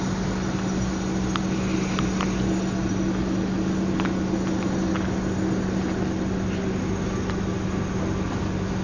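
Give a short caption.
Steady low engine hum, as of a vehicle idling, holding one even pitch, with a few faint clicks over it.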